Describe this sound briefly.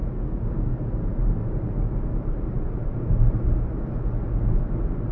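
Steady low rumble of a car's engine and tyres on the road, heard inside the cabin while driving at speed.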